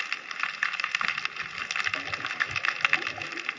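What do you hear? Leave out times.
Underwater ambient sound: a dense, steady crackle of countless small clicks, with almost nothing in the low end.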